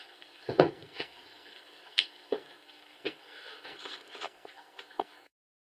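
Handling noise: a heavy knock about half a second in, then several light clicks and knocks as gear and the camera are handled. The sound cuts off abruptly near the end.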